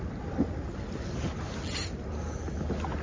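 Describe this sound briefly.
River current flowing steadily, with wind on the microphone.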